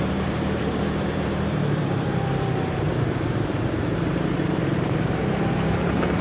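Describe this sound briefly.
Motor scooter's engine running while riding in city traffic, with a whine that rises and falls several times as the throttle changes, over a steady rush of road noise.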